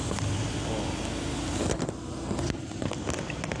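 Lorry engine running with a steady low hum heard from inside the cab, with a few sharp clicks and knocks from the phone being handled.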